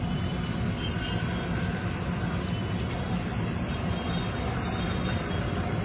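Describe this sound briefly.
Raw banana slices frying in a wide kadai of hot oil: a steady, even noise.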